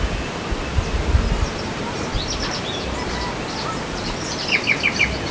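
Birds chirping against a steady outdoor background hiss: scattered short high chirps, with a quick run of four louder notes a little after four seconds in.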